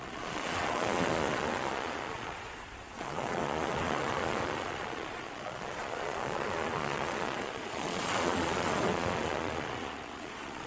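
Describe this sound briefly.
Wind rushing over the microphone.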